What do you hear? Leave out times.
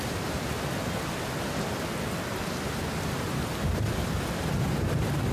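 Steady rain with rolling thunder.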